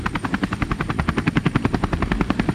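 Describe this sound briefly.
Helicopter rotor blades chopping fast and steadily.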